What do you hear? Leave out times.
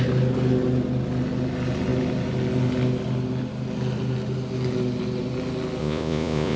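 A motor running steadily, a low, even drone.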